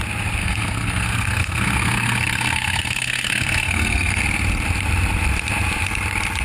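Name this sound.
motorcycle ride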